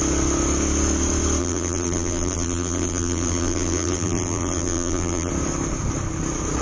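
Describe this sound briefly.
Yamaha TT-R125 dirt bike's single-cylinder four-stroke engine running under way on a dirt road, heard from the bike itself.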